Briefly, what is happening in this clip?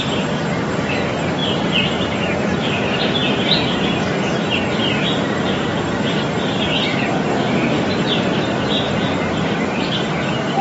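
Many small birds chirping continuously, with a few lower, short calls now and then, over steady outdoor background noise.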